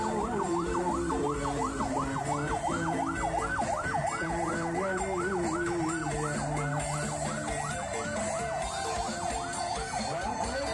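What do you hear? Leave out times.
Ambulance siren in a fast yelp.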